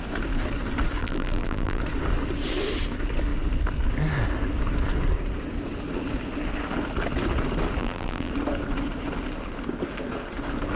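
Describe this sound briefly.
Yeti SB140 mountain bike ridden along rocky singletrack.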